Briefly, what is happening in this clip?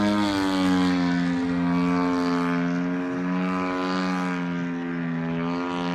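DLE 120 twin-cylinder two-stroke gas engine of a large radio-controlled Yak 55M aerobatic plane, running steadily in flight with its propeller buzz.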